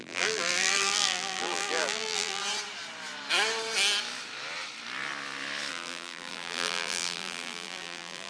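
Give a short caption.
Motocross dirt bike engines on the track, revving repeatedly, their pitch rising and falling as the throttle is worked on and off.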